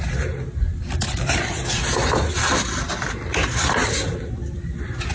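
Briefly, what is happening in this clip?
Heavy-stock paper pages of a coloring book being turned by hand: soft rustling, broken by a sharp snap each time a page flips over, several times.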